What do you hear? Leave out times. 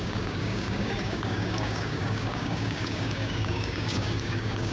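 Outdoor ambience: faint footsteps and distant voices over a steady low hum and noise.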